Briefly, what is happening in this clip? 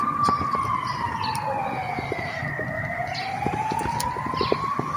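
A faint siren wailing.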